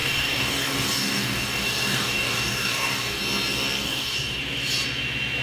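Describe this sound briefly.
SawStop table saw motor starting up and settling into a steady whine.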